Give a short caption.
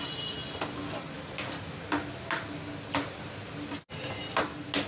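A spoon tapping and scraping against a kadhai while stirring chicken pieces in water.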